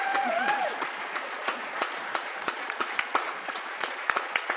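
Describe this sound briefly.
Audience applauding.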